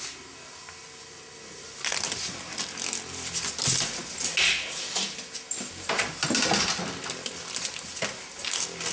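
Irregular rustling and tapping with scattered sharp knocks, starting about one and a half seconds in; the loudest knocks come about three and a half seconds in and just before five.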